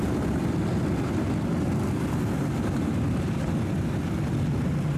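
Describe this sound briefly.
Vehicle engines running in a steady, even drone whose pitch wanders slightly, with no sudden events.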